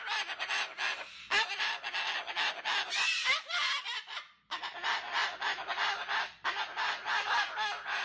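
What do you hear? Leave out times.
Moluccan cockatoo making strange noises: a near-continuous stream of rapid, pulsing, harsh calls broken by brief pauses.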